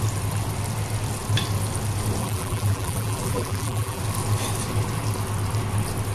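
Laing of taro leaves and pork simmering in coconut milk in a pot, bubbling steadily over a low steady hum, with a couple of faint clicks.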